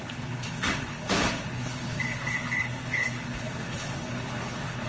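A sharp household knock, like a cupboard door shutting, about a second in, with a softer knock just before it, over a steady low hum; a faint high broken tone follows a little later.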